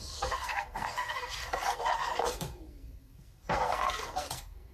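A spoon stirring codfish fritter batter in a stainless steel bowl, scraping and clinking against the metal in two spells with a short pause in the middle.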